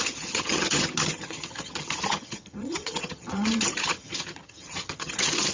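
Brown paper bag being unfolded and pulled open by hand: irregular crinkling and crackling of stiff paper.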